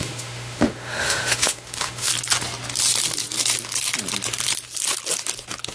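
Foil wrapper of a 2002 Bowman baseball card pack crinkling and tearing as it is opened by hand, in a run of sharp crackles.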